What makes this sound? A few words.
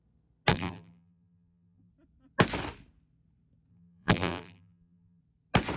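gun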